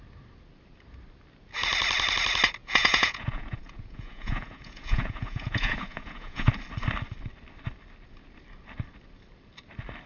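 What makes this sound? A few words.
airsoft gun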